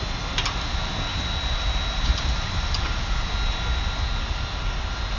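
Low wind rumble on the microphone, broken by a sharp slap right at the start and a fainter one about a second later, with a few faint ticks after: drill rifles being handled by hand during silent drill.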